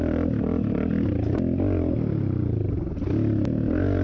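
Dirt bike engine revving hard, its pitch rising and falling with the throttle over the track's rollers, easing off briefly about three seconds in.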